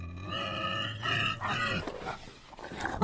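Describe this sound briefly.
An animal squealing.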